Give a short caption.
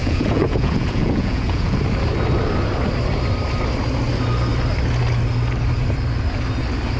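Wind buffeting the microphone and mountain bike tyres rolling fast over a dirt and gravel trail, a steady rushing rumble.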